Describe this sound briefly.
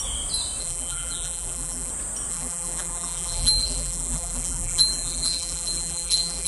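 Cicadas droning steadily and high-pitched.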